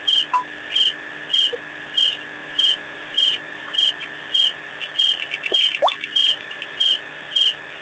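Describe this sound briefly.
Night insects at a waterhole.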